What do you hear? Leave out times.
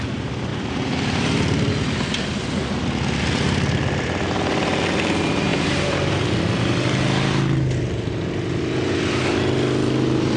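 A procession of cruiser and touring motorcycles riding past one after another.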